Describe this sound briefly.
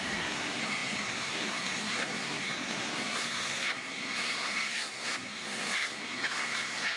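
Shop vacuum starting up and running steadily with a faint whine, sucking aluminium drilling chips out of the drill jig and the drilled head bolt hole, with brief rattles as chips are drawn in.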